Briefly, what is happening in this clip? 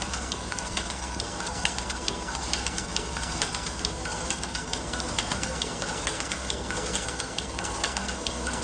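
Automatic nylon zipper slider mounting machine running: rapid, steady mechanical clicking and clatter over a low hum.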